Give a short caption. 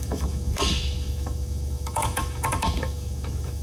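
Small clicks and knocks as the plastic-stapler unit and its cable are handled on a workbench.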